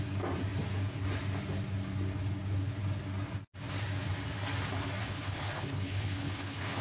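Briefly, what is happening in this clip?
Udon noodles, cabbage and carrot being stir-fried in a nonstick wok: a steady sizzle with the spatula scraping and clicking against the pan, over a constant low hum.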